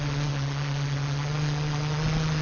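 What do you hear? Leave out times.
Brushless motors and 13-inch carbon propellers of a multirotor drone, picked up by its onboard camera.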